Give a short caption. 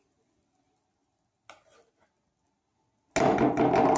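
Spoon and whisk knocking against a glass mixing bowl as thick cake batter is tipped into a metal cake tin.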